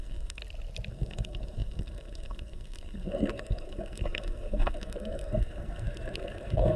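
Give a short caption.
Underwater sound picked up by a GoPro Hero4 Silver in its sealed waterproof housing: a steady wash of moving water with scattered sharp knocks.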